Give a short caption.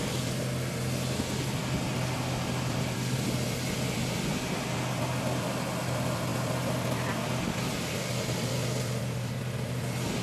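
A small boat's motor running steadily as the boat cruises, a constant low drone over a hiss of wind and water.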